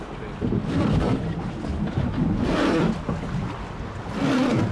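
Hand-rowed wooden river boat under way: regular oar strokes through the water, about one every 1.8 seconds, three of them here, each a swell of splashing noise.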